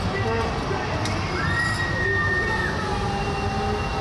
Lange Vijverberg - Koningsdag 2015 Lange Vijverberg
The annual Dutch celebration of Koningsdag (Kings day) with markets, fair and many different events. Recorded with a Zoom H2 with binaural mics.